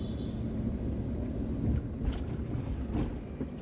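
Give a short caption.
Car driving on city roads: a steady low rumble of engine and tyres, with a few faint clicks now and then.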